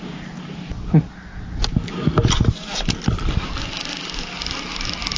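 Baitcasting reel being cranked to wind in line, a fast, fine, steady whirr that starts about halfway through. It follows a few sharp clicks and knocks of handling.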